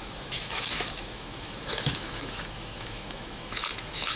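Handling noises at a workbench: short clicks and rustles of cables, plugs and cardboard packaging being moved by hand, coming about a second in, around two seconds in, and in a quick cluster near the end.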